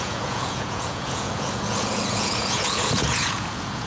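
Wltoys 144001 RC car's electric motor whining faintly as it drives some distance off, with a brief rev about three seconds in.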